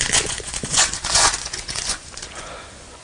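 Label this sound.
card pack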